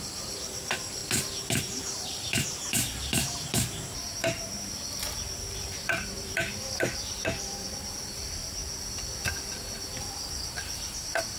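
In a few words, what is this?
hammer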